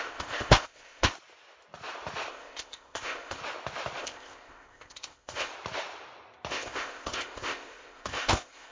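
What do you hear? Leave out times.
Semi-automatic pistol fire during a practical-shooting stage: sharp shots, often in quick pairs, in irregular strings with short gaps as the shooter moves between positions.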